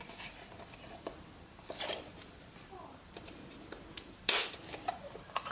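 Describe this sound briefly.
Hands handling a translucent plastic battery storage box: light rustling and a series of sharp plastic clicks as the box and its snap lid are worked.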